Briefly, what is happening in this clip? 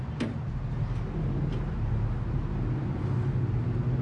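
A car engine running.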